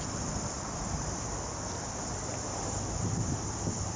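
Mazda Verisa's 1.5-litre four-cylinder engine idling steadily just after start-up, running normally, a low even hum under a constant high-pitched hiss.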